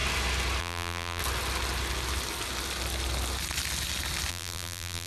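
Garden hose spraying a thin jet of water onto a burning grass fire: a steady hiss of spray and fire, with scattered faint crackles.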